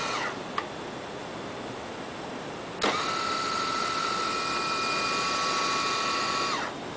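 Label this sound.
cassette deck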